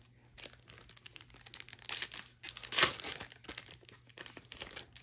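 Foil wrapper of a March of the Machine: The Aftermath booster pack crinkling and tearing as it is opened, loudest about three seconds in.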